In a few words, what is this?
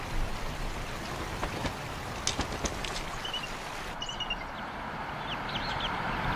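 bird calls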